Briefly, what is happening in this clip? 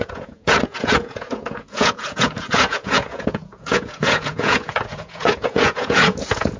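Small hand trowel scraping and mixing a wet mix in a shallow basin.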